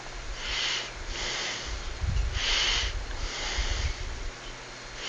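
Soft breaths, about one a second, close to the microphone, over a faint steady low hum.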